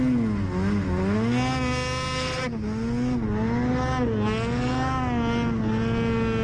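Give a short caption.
Snowmobile engine, heard close from the rider's seat, revving up and down again and again as the sled ploughs through deep powder snow.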